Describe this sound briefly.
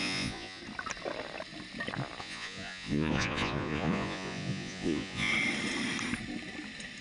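Scuba diver breathing through a regulator underwater.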